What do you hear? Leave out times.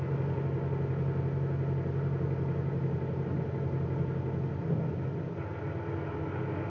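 Truck engine idling steadily at an even speed.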